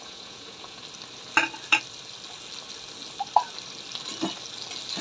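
Onions, chana dal and prawns sizzling steadily in hot oil in a kadai. A steel spatula clinks sharply twice about one and a half seconds in, then knocks lightly a few more times as ginger paste is scraped into the pan.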